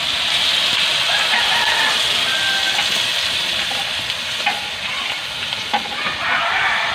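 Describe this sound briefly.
Chopped meat frying and sizzling in a hot metal wok, stirred and scraped with a spatula.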